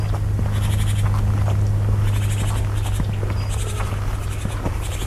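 Footsteps crunching on a forest trail, one scratchy step about every second and a half, over a low steady rumble.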